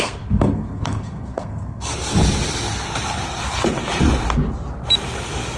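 Handling noise from a plastic stud finder: a handful of scattered clicks and light knocks as it is gripped and set against a wall, the loudest about half a second in.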